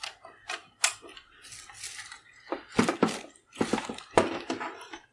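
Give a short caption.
Irregular clicks, taps and light clatter of cables and plugs being handled and plugged in, as a power lead is connected to a bare NAS board.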